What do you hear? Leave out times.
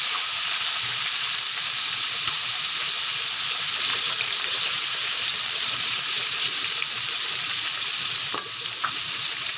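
Flour-coated pork chops deep-frying in hot oil in a wok: a steady sizzle and bubbling.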